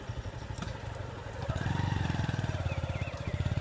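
A motor vehicle's engine running with a fast low pulsing, growing louder about two seconds in.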